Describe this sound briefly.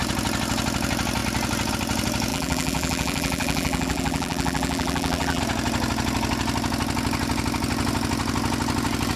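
Inboard engine of a small wooden passenger boat running steadily, an even, fast chugging at constant speed.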